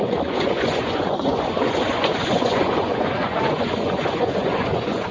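Choppy river water splashing and lapping against the hull of a sailing felucca under way, a steady wash with wind on the microphone.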